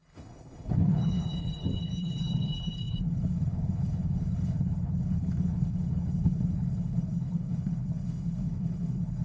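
Mercedes-AMG GT S's 4.0-litre twin-turbo V8 cold-starting, heard from inside the cabin: a brief crank, then it catches with a loud flare about a second in and settles into a steady fast idle. A high steady tone sounds for about two seconds just after it fires.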